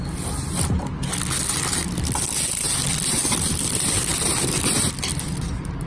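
Clear plastic bag crinkling as a wristwatch wrapped in it is handled and pulled open. The crackling builds from about a second in and is loudest just before it stops, about five seconds in.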